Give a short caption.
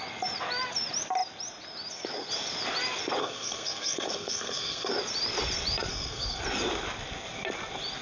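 Cooking in a metal pot over a wood fire.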